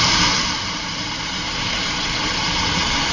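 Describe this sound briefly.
Tap water pouring in a steady stream into a stainless steel pot standing in a stainless steel sink.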